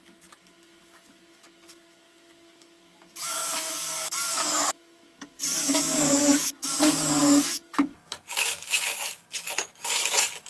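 Milwaukee cordless impact driver running in two short spells, about three and a half and five and a half seconds in, spinning screws in to fasten an aluminium track to a plywood rail. After it, small metal screws rattle and clatter as they are shaken out of a glass jar.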